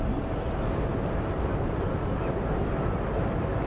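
Wind buffeting the microphone by the water: a steady low rumble with a faint steady hum underneath.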